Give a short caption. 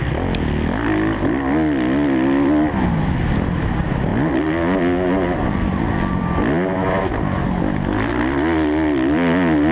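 Kawasaki KX450F motocross bike's single-cylinder four-stroke engine revving hard, heard on board.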